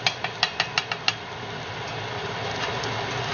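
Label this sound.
frying egg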